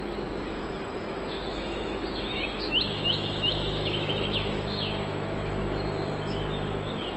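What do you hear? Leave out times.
Songbirds singing, with many short, overlapping phrases of rapid repeated high notes throughout.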